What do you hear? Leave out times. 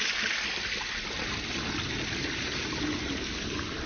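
Steady rushing and trickling of running water, like a small mountain stream flowing over rocks.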